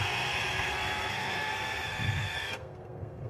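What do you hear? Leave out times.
Bosch cordless drill/driver running in reverse, backing a long screw out of a wooden strip, with a steady high motor whine.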